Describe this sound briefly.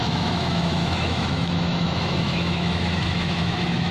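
Rice combine harvester's engine running steadily as it works the field, a constant hum.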